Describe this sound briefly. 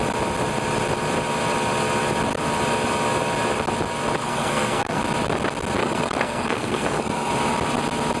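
Motorboat engine running steadily at speed while towing, over the rush of its churning wake and wind buffeting the microphone.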